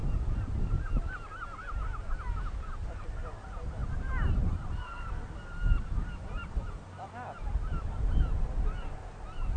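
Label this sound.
bird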